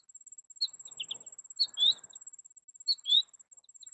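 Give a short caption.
American goldfinch calling.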